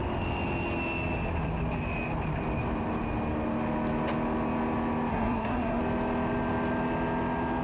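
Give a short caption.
Ethanol-fuelled super truck's racing engine at speed, heard from inside the cab over road noise.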